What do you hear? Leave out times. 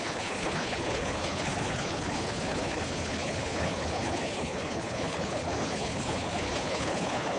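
CSX freight train led by a GE ES44DC diesel locomotive passing close by.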